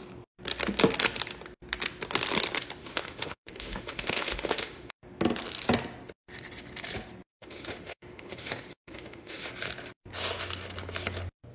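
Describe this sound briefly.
Plastic snack wrappers and bags crinkling and crackling, with light thunks and taps as packaged snacks are set into a drawer.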